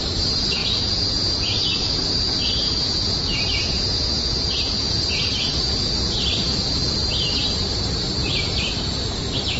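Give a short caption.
Woodland insects droning steadily at a high pitch.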